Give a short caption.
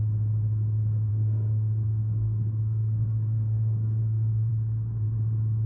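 Honda Civic Si's K24 four-cylinder with an aftermarket downpipe and exhaust, heard inside the cabin.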